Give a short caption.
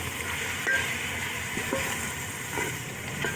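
A perforated metal spatula stirs and scrapes masala in a metal pot, knocking against the pot several times.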